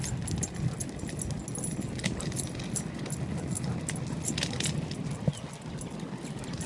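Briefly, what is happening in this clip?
Metal dog tags and leash clips jingling irregularly with the dog's movement, over a steady low rumble of moving along the pavement.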